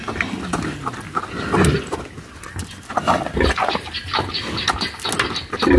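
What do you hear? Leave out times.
A pig eating cassava peels off the ground: irregular crunching and chewing, with snuffling as it noses through the dirt.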